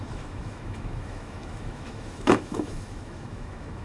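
A sharp knock about halfway through, followed quickly by a lighter one, over a steady low wind rumble.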